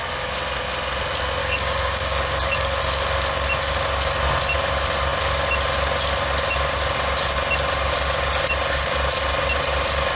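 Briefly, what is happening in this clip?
Old-style film projector running: a steady mechanical rattle with crackling clicks and pops and a steady hum, growing slowly louder.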